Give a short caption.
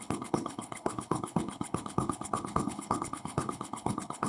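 Scale model of Carl Benz's 1885 single-cylinder engine running steadily.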